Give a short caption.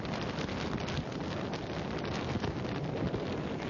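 Strong wind buffeting the microphone over the steady running noise of a train crossing a railway bridge over the sea.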